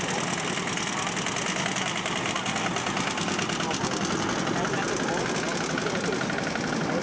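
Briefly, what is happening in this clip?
Passengers' voices over the steady running noise of a miniature railway train carrying riders.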